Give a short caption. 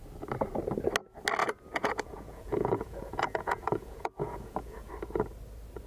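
An air rifle shot.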